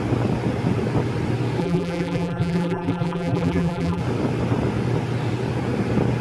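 Domestic cat purring steadily close to the microphone, a continuous low, rough rumble.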